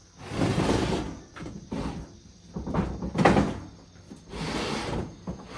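Japanese sliding storm shutters (amado) being pushed open along their tracks: a series of rumbling slides and knocks, the loudest about three and a half seconds in.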